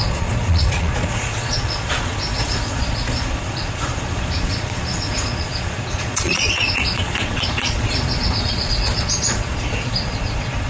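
A newborn canary chick peeping faintly, a thin high-pitched run of short begging notes that keeps repeating. A little past halfway comes a quick run of about eight louder, sharp sounds.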